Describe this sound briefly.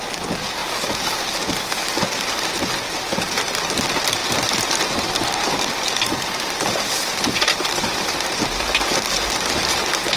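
Rain falling on a vehicle's windshield and body, heard from inside the vehicle: a steady wash of rain with many separate, sharp drop hits.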